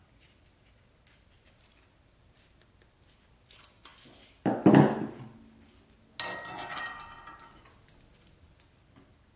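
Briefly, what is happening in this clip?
Pliers and a thin nickel strip knocking and clinking against a glass jar and a tabletop.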